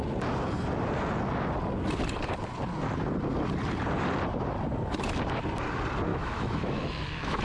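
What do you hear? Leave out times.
Wind buffeting the microphone of a Sur-Ron X electric dirt bike at riding speed, with the electric motor's faint whine rising and falling as the throttle changes. Scattered knocks come from the bike jolting over the rough dirt track.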